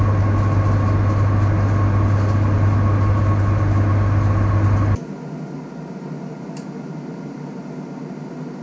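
Metal lathe running during a light boring pass with a small boring bar: a steady motor hum with a thin steady tone over it. It cuts off abruptly about four and a half seconds in, leaving a faint steady shop hum and a light click or two.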